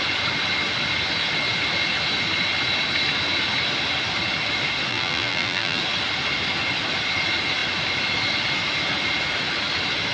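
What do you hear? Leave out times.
Water jet gushing up out of open water, a loud, steady rushing roar with a thin steady whine running through it.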